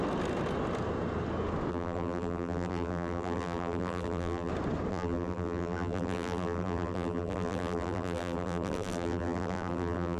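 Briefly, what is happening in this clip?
Engines of heavy road traffic running close by, a steady low drone, heard from a stopped scooter.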